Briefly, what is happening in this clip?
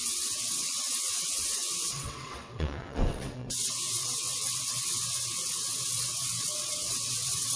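Airless paint spray gun hissing steadily as it lays a mist coat of paint.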